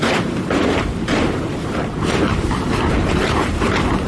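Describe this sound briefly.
Gusty wind buffeting the microphone.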